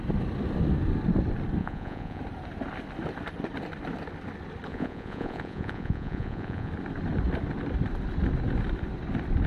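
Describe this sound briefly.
Wind buffeting the microphone: an uneven low rumble that rises and falls without a break.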